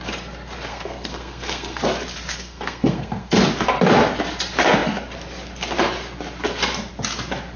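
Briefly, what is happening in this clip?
Trading-card packs being torn open by hand: the wrappers crinkle and rustle in many short, irregular strokes as the cards are slid out and handled.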